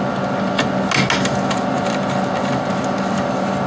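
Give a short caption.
Small metal clicks from a magnetic screwdriver and screws on a laptop heat sink.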